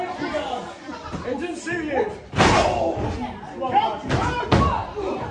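Two heavy thuds of bodies hitting the wrestling ring's canvas and boards, about two and a half seconds in and again about two seconds later, the first the louder, amid shouts and chatter from the crowd and the wrestlers.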